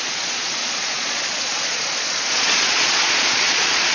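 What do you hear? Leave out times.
Rushing water of the Kuang Si Falls cascades pouring over rock into pools: a steady, unbroken wash of falling water that changes level abruptly several times, louder in some stretches and softer in others.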